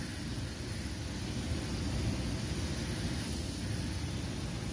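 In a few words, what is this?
spray gun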